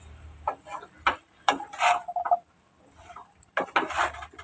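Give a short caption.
Wooden spatula scraping and tapping against a nonstick pan as chunks of pumpkin and ridge gourd are stirred: quiet, irregular scrapes and knocks.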